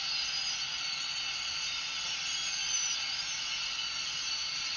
Poznan, Kochanowskiego street - kettle warm up/cool down
boiling water for tea in a tin kettle. Buildup and part of the cool down. (sony d50)